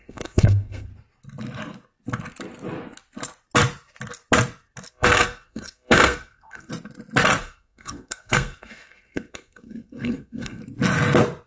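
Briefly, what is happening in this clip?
Die-cast toy Polaris RZR pushed back and forth by hand on a wooden surface: its small wheels roll and scrape in short pushes, with irregular clicks and knocks.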